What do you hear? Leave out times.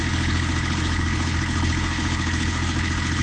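Yanmar 186D tractor's 18-horsepower three-cylinder diesel running steadily at about half throttle, around 1500 RPM, while its hydraulics raise and lower the front loader.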